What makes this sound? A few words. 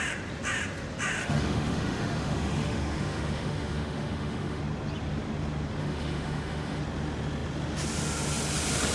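crow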